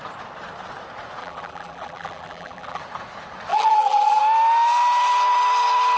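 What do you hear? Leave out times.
Narrow-gauge steam train running, its noise growing steadily louder as it approaches.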